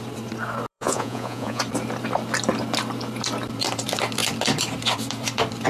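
Steamed lobster shell being cracked and pulled apart by hand: a run of crisp cracks and crunching snaps, densest and loudest about three to four seconds in.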